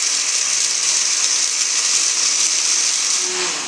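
Countertop blender running at full speed, grinding soaked soybeans with water into soy milk. The motor falls in pitch and fades near the end as it winds down.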